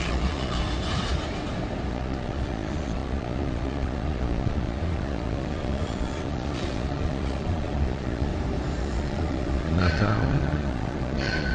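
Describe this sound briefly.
City street noise: a steady rumble of traffic and activity.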